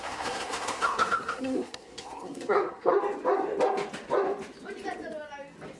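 Domestic pigeons cooing in a loft: a series of short, repeated coos in the middle, with a few sharp clicks and knocks around them.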